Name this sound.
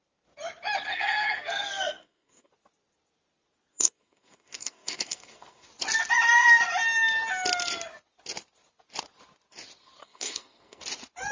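rooster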